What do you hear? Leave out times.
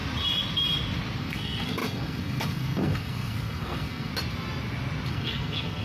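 Glass tumblers clinking and knocking against each other and a steel counter, a few short ringing clinks among scattered sharp taps, over a steady low rumble of road traffic.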